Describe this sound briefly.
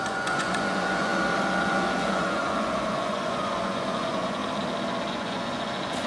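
Bridgeport Series 1 vertical mill's 2 hp variable-speed head running.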